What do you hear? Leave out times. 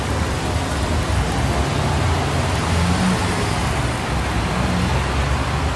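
Road traffic.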